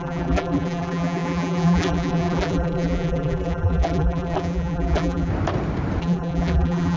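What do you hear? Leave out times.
Cleaver chopping on a wooden cutting board.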